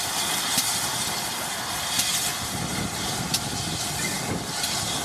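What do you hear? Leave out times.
GWR 4300 2-6-0 Mogul steam locomotive No. 5322 passing slowly.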